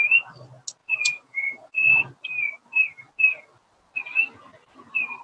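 A bird chirping over and over, faint short high notes about two a second, with two light clicks about a second in.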